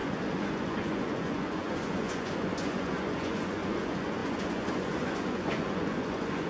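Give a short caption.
A steady rushing room noise runs throughout, with faint chalk taps and scrapes on a blackboard as words are written.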